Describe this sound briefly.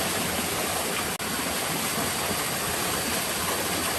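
Small waterfall pouring over boulders into a rocky pool: a steady rush of splashing water.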